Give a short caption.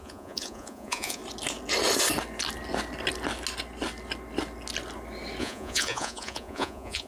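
Close-miked chewing and crunching of noodles mixed with raw shredded cabbage and chopped chili peppers.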